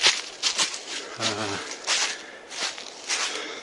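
Footsteps crunching through a thick layer of dry fallen leaves on a steep forest path, a few irregular steps.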